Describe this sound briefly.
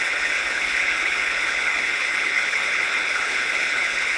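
Steady hiss of water rushing past an underwater camera housing on a scallop dredge under tow, with low uneven rumbling and knocking from the dredge dragging over the gravel seabed.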